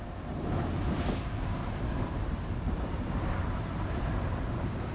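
Steady low rumble and hum of a large container ship passing close by, mixed with wind on the microphone.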